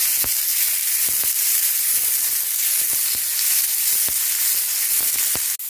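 Onions and tomatoes sizzling in hot oil in a nonstick frying pan, with the stirring spoon knocking against the pan every second or so. The sizzle breaks off for an instant near the end and comes back more quietly.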